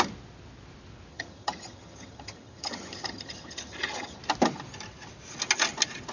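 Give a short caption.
Irregular clicks and knocks of plastic and metal as the frame holder arm of a Brother PR600-series embroidery machine is handled and its thumb screw worked.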